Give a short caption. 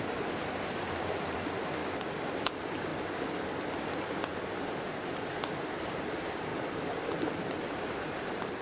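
A river flows steadily under scattered small metallic clicks as a wire grill grate is set over a campfire.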